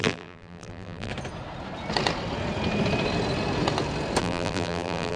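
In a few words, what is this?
gunfire, armoured vehicle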